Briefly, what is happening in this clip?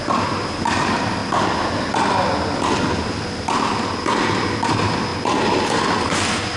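Tennis rackets hitting a ball back and forth in a fast volley exchange, each strike sharp with a short echo off the hall.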